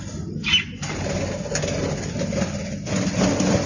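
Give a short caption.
Budgerigars chirping, a dozen or so short sharp calls scattered through, over fluttering of wings.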